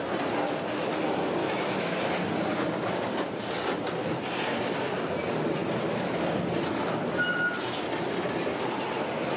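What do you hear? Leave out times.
Freight train of covered hopper wagons rolling past close by: a steady loud rumble and clatter of steel wheels on rail. Brief wheel squeals sound a couple of times.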